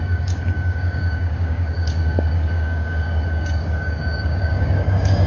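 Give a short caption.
Susquehanna (NYSW) diesel-electric locomotive 3618 approaching light, its engine rumbling and growing steadily louder as it nears.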